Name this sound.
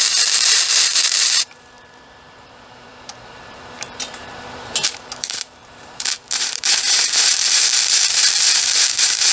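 welder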